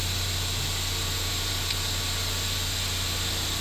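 Hyundai Grand i10 sedan's 1.2-litre engine idling with a steady low hum, and a faint click about halfway through.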